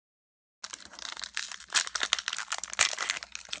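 A Pokémon TCG booster pack's foil wrapper being torn open and crinkled, a dense run of crackling and tearing. It starts suddenly about a second in, after dead silence, and the pack opens easily.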